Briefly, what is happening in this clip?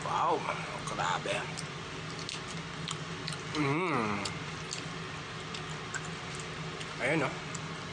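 A person eating spaghetti with chopsticks: quiet chewing with small wet clicks, broken by about four short hums from the eater's voice. A steady low hum runs underneath.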